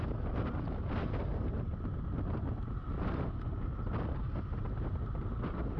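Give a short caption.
Heavy wind rushing over the microphone during a fast downhill ride, steady throughout, with a constant high-pitched tone underneath and many short knocks scattered through it.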